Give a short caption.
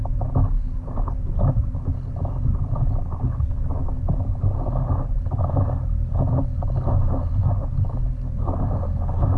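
Wind rumbling on the microphone over water lapping and splashing around a stand-up paddleboard as it is paddled on light chop, in irregular uneven surges.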